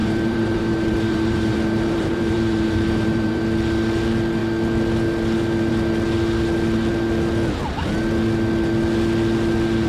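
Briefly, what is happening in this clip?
Skywalker X-8 flying wing's pusher motor and propeller running at a steady pitch over rushing wind on the onboard camera's microphone.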